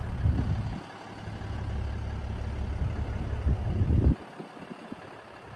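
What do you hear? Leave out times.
Cummins 6.7-litre inline-six turbo diesel idling with a steady low rumble.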